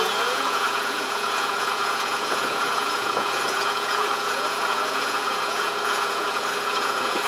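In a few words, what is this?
machine hum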